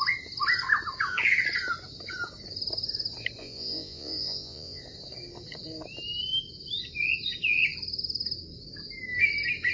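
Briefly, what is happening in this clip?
Birds chirping and whistling in short calls, with a steady high insect trill running underneath, like a nature ambience.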